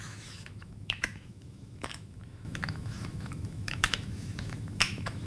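Several sharp, separate plastic clicks and taps as a clear plastic template guide is moved across the cutting mat and snapped into place, with light handling of paper between them.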